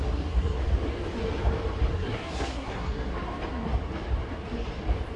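Hankyu electric commuter train running along a station platform: a steady heavy low rumble of wheels and motors, with a sharp click right at the start.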